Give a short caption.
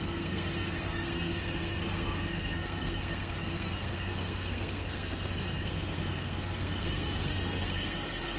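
LK bridge-type coordinate measuring machine running with a steady machine hum.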